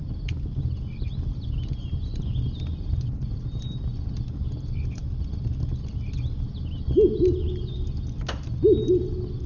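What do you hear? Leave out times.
Campfire crackling: a steady low rush from the flames with sharp pops now and then, over faint, repeated insect chirps.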